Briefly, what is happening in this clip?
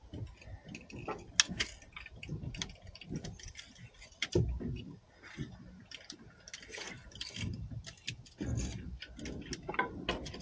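Irregular metal clinks, knocks and rattles of a high-output alternator being worked by hand into its mount in an engine bay, with a few sharper knocks among them.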